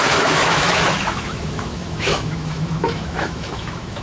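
Swimming-pool water splashing as a Labrador retriever plunges in, the splash dying away over about a second, followed by the small splashes and lapping of the dog paddling.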